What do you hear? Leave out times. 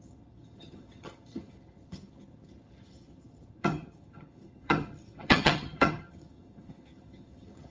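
Hand work on a MerCruiser Alpha One stern drive: scattered light clicks and knocks.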